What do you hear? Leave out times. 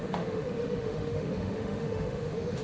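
Butter-and-flour roux cooking in a sauté pan over a gas burner, browning for a brown sauce: a steady hiss and hum with a few faint pops and clicks.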